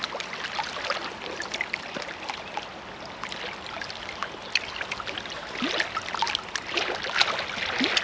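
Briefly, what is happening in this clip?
Choppy lake water lapping and splashing against shoreline rocks, with a steady wash of small waves.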